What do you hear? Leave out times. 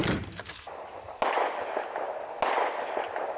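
Distant gunfire.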